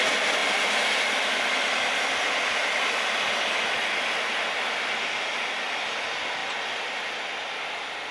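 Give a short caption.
PKP Intercity passenger train rolling past close by: a steady loud rush of wheels on rail from the passing coaches.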